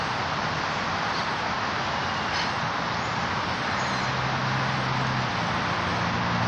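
Steady outdoor background hiss, with a low steady hum, like a motor, joining about three and a half seconds in.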